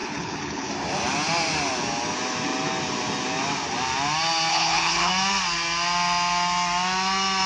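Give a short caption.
Komatsu hydraulic excavator working.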